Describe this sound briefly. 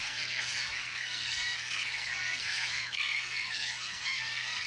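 Dense chorus of many birds calling at once in a brown pelican and seabird nesting colony.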